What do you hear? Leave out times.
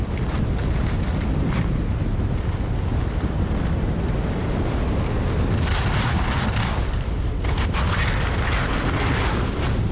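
Wind buffeting the microphone of a camera on a skier moving downhill, with the hiss of skis scraping over packed snow coming and going through the turns.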